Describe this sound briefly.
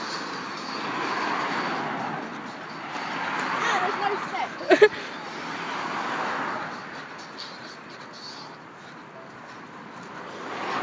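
Cars passing on a road, each one a hiss that swells and fades, three in a row.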